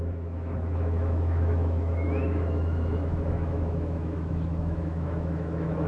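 A steady low engine drone, an even hum that holds through, with a faint thin high whistle about two seconds in.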